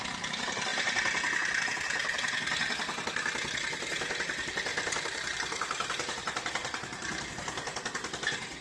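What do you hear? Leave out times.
Yanmar mini excavator's diesel engine running steadily.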